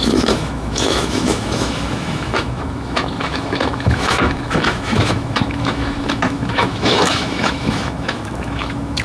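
Close-miked eating sounds: a baked oyster topped with fish roe and green onion is sucked from its half shell and chewed. Throughout there are irregular wet smacks and clicks, the loudest just after the start and about four seconds in.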